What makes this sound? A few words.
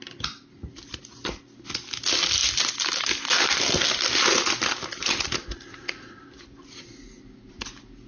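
card pack wrapper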